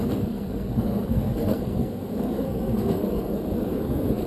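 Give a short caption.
Diesel railcar heard from inside the carriage while running at speed: a steady rumble of wheels on the rails with scattered clicks as the wheels cross rail joints.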